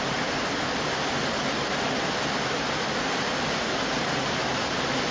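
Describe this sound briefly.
Heavy rain pouring steadily, heard from under a corrugated metal roof, a loud even rush with no let-up.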